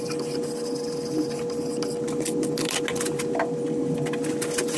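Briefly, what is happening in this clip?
Laguna wood lathe running with a steady hum while a cloth rubs finish onto the spinning ash heart bowl.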